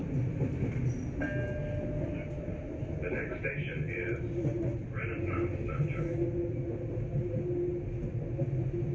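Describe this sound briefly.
Detroit People Mover car running on its elevated guideway.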